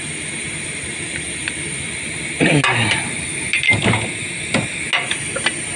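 Hand tools clicking and knocking on the engine's belt idler pulley as it is fitted: a handful of short metallic clicks, bunched together about two and a half to five and a half seconds in, over a steady hiss.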